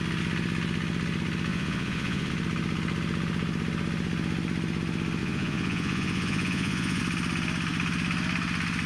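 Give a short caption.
Engine of a homemade minitractor built from a walk-behind tractor, running steadily as it drives across a field.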